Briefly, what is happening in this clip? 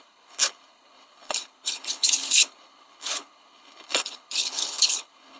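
Pointing trowel scraping mortar off a hawk and pressing it into cut-out brick joints: short, irregular scrapes and rasps of steel on mortar and brick.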